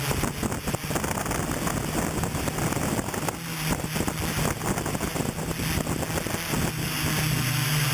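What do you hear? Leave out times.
Hexacopter's brushless motors and propellers running, heard loud and close from the onboard camera as a steady low hum.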